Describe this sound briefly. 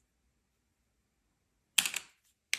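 Clear plastic packaging crinkling and tearing as it is unwrapped and peeled off small egg-cooker parts.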